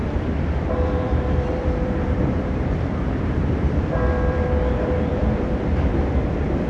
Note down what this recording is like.
Zuerst hören wir zwei Kirchenglocken 11 Uhr schlagen. Dann das Glockenspiel.